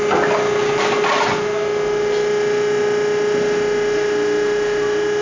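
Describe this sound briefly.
The power lift of a Cleveland MKEL-60-T tilt kettle mixer raising its Sweet Fold agitator arm: a steady motor hum at one pitch.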